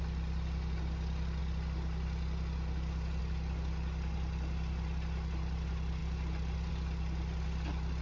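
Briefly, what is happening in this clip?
Mack MR rear-loader garbage truck's diesel engine running with a loud, steady drone.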